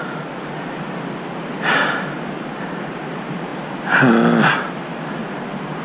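A man breathing out heavily twice, then a short voiced sigh about three and a half seconds in, the loudest sound here, over a faint steady hiss.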